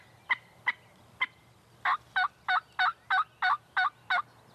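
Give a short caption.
Songbirds chirping.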